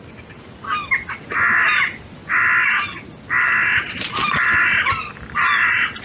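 Carrion crow cawing: a run of harsh, drawn-out caws at about one a second, five or six in a row.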